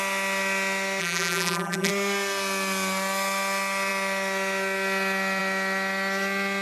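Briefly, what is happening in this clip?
Electric detail sander running steadily against red cedar boards, sanding them down. It makes a continuous motor hum with small shifts in pitch a few times.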